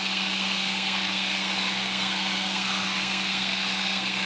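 Steady engine drone with a constant hiss from the blast hose cleaning the oil pipeline's surface, running unchanged throughout.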